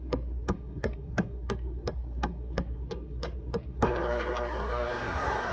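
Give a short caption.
Energized Dayton 1/3 hp belt-drive fan motor humming without turning, locked up, which the technician puts down to a bad start winding.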